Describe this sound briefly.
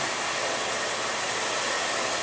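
Flash Laser FL-1390 laser cutting machine running while it cuts sponge foam: a steady, even hiss of air from its air assist and fume extraction, with no breaks or rhythm.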